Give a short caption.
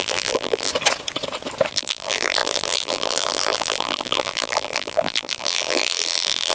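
A person chewing crisp-crusted fried food close to a clip-on microphone: a steady run of irregular crunches, wet chewing and mouth clicks.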